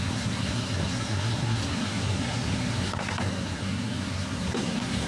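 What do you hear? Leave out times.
Steady low mechanical hum from a running machine in the workshop.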